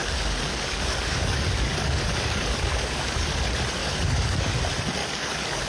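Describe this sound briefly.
Steady rushing noise of flowing river water, with wind buffeting the microphone in gusts that rise and fall as a low rumble.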